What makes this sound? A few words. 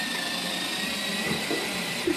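ride-on toy motor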